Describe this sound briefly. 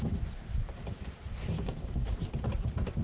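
A knife being worked into the base of a green iguana's tail on a tabletop.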